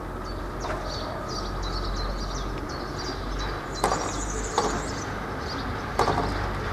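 Mechanical level-crossing barriers lowering and coming to rest, with several sharp clunks and a brief rattle about three and a half to four and a half seconds in, over steady bird chirping.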